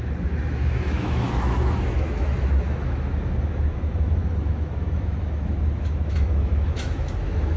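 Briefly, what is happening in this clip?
Road traffic: vehicles passing on the street.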